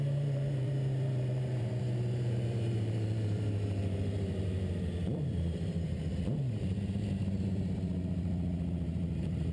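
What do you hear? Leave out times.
BMW S 1000 RR's inline-four engine heard from onboard.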